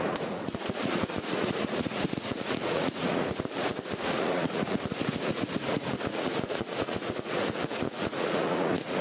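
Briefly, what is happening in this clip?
Professional fireworks display.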